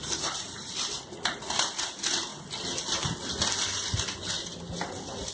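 Hands crumbling and stirring dry feed in a plastic bucket of mealworm bedding: a run of small, irregular crunching and rustling crackles.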